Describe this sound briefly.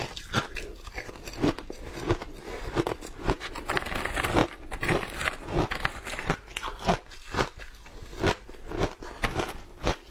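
Shaved ice being bitten and chewed close to a lapel microphone: a rapid, unbroken stream of crisp crunches and cracks.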